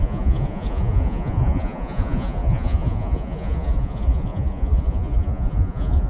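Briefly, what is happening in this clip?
easyJet Airbus A320-family jet airliner on its takeoff roll and climb-out.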